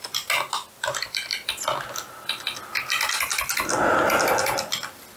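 Computer keyboard being typed on in short, irregular runs of key clicks while code is entered. About three and a half seconds in there is a soft rushing noise lasting about a second.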